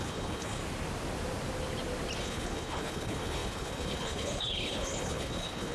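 Outdoor ambience: a steady low background hiss with a few short, faint bird chirps, the clearest about three-quarters of the way through.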